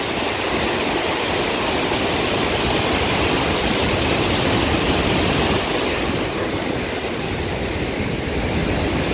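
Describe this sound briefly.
Floodwater pouring through the open spillway gates of the Sông Ba Hạ hydropower dam: a steady, dense rush of falling and churning water.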